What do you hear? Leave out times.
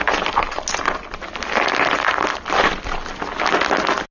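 A brittle cracked crust being crushed and picked off squishy rubber toys.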